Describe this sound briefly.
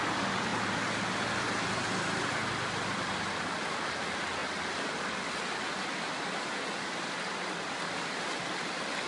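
Steady rushing of a fast mountain river running over rocks.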